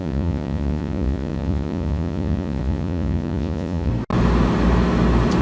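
Steady fan-and-motor hum of a laser engraver switched on and standing by, with a low drone under it. It cuts out for an instant about four seconds in and comes back slightly louder.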